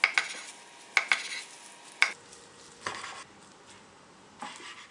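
Kimbap rolls being sliced and handled on a wooden cutting board: about seven uneven short taps and knocks of a knife and plastic-gloved hands against the board.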